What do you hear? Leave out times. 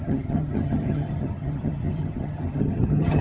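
Vintage electric tram running along its track and drawing to a stop.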